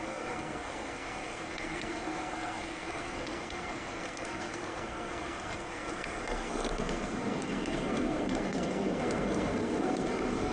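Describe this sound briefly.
Model RhB garden-railway train running along its track, with a steady running hum and sharp clicks from the wheels on the rails.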